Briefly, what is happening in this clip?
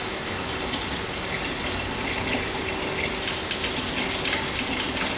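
Water poured from a bottle into diesel fuel in a glass beaker, trickling and splashing.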